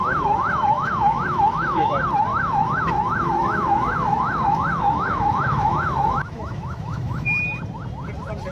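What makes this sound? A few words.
siren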